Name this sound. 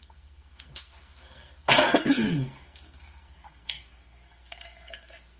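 cough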